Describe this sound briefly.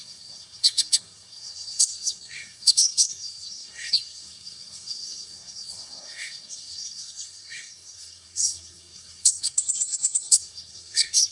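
Male Van Hasselt's sunbird (konin) singing in full voice.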